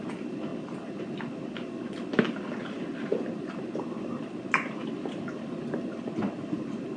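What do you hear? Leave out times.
A metal spoon clicking and scraping in a plastic tub of blueberries as they are scooped, four sharper clicks standing out among softer ticks, with quiet chewing.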